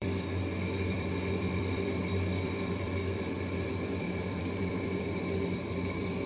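Steady machine hum with several held tones, cutting in abruptly a moment in.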